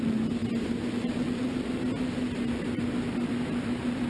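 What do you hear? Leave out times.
FPV drone's electric motors and propellers droning steadily, heard through its onboard camera, with heavy wind rushing over the microphone.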